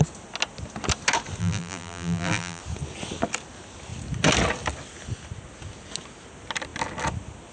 Sound effects > Objects / House appliances
Unlocking and slamming shut a front door. Recorded with my phone.